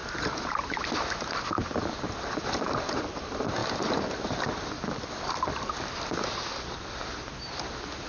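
A freshly caught pike being handled beside an inflatable boat: irregular splashes, knocks and clicks of fish, water and tackle that die away about six and a half seconds in.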